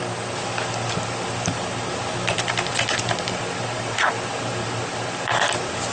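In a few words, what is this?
handling clicks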